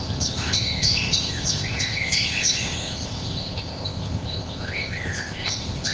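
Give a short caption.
Outdoor ambience of small songbirds singing and calling: quick runs of repeated high notes and scattered chirps over a low steady rumble, with about five louder short sounds spread through it.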